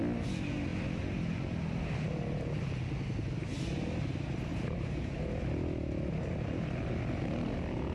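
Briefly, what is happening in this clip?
Suzuki RM-Z250 four-stroke single-cylinder dirt bike engine ridden hard, its pitch rising and falling continually with the throttle, over a steady rushing noise.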